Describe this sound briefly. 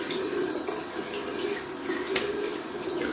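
Bathroom tap running steadily into a sink, with occasional splashes as the face is rinsed off after a shave.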